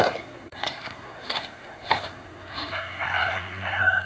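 A few short scrapes of a dustpan scooping ash and soil, then a rooster crowing in one long call that starts a little under three seconds in.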